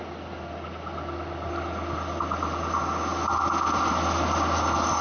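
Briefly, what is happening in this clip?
Yellow self-propelled rail maintenance vehicle approaching, its low drone growing steadily louder.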